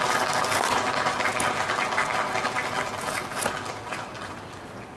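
Clear plastic blister being peeled and torn away from a cardboard blister card, a crinkling crackle with one loud sharp crack just under a second in, dying away over the last second or so.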